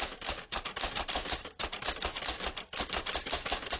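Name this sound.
typewriter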